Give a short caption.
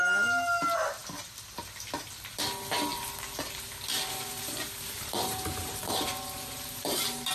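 Metal spatula clinking and scraping against an aluminium wok while sliced lemongrass, shallots and garlic sizzle in hot oil.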